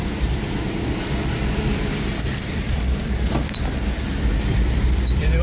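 Cabin noise of a car on the move, heard from inside: a steady low engine and road rumble, with one sharp click a little past halfway.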